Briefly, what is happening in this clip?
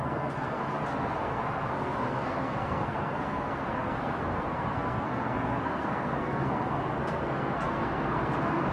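GO Transit MP40PH-3C diesel locomotive, with its 16-cylinder EMD prime mover, running steadily as it pulls away from the station with bilevel coaches.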